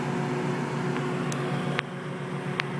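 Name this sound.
car engine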